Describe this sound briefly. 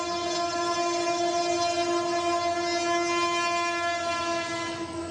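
Train horn blowing one long, steady blast.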